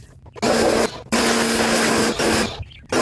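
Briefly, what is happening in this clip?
Electric pressure washer running steadily, its motor and pump humming under the hiss of the water jet spraying plastic door panels.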